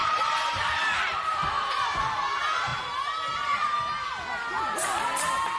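A crowd of kids and teenagers cheering and shouting loudly, many high voices overlapping, with sharper shrieks about four and a half seconds in.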